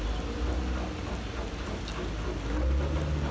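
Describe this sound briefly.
Steady hiss of rain falling on grass and leaves.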